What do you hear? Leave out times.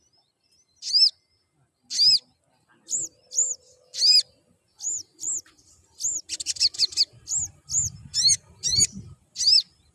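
Olive-backed sunbird (sogon) chirping.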